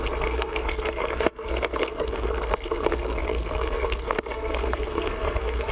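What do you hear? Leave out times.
Wind buffeting the microphone of a camera riding on a mountain bike, over the steady rattle and rumble of the bike rolling along a dirt singletrack, with occasional knocks as the wheels hit bumps.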